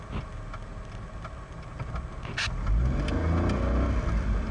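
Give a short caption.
Car engine and road noise as heard from inside the moving car. The engine pitch rises and falls as it pulls away and changes speed.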